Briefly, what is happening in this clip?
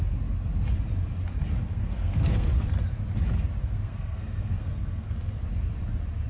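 Double-decker bus engine running with a steady low drone, heard from inside on the upper deck as the bus moves slowly. Two brief knocks come through along the way.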